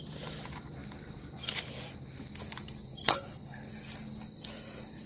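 A few sharp clicks and handling noises of hands firming potting soil into a small plastic plant pot, over a steady high insect trill like a cricket.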